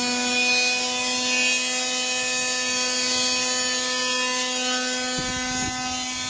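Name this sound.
washing machine motor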